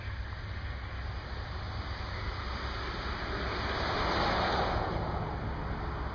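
A road vehicle passing close by: its noise swells to a peak about three and a half to four and a half seconds in and then fades, over a steady low rumble.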